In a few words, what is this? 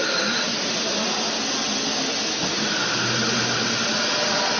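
steam locomotive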